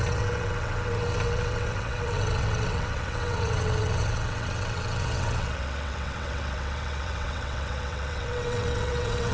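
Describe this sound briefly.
Diesel engine of a Cat wheeled skid-steer loader running steadily as it works a grader attachment over loose dirt, with a wavering higher whine above the engine note, slowly growing fainter as the machine moves away.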